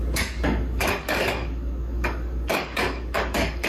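Air hockey game in play: the plastic puck clacking sharply against the mallets and the table's rails, about a dozen quick irregular hits in four seconds, over a steady low hum.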